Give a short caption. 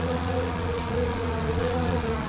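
Cat 308E2 CR mini excavator running with a hydraulic stump-grinder attachment working into a stump.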